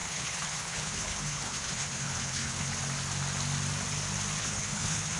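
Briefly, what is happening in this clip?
Tiered ornamental fountain running, its water steadily splashing down the tiers into the pool, over a low steady hum.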